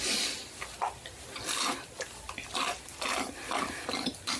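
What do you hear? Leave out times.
A person biting and chewing crunchy food, a run of irregular crunches with a few sharper ones.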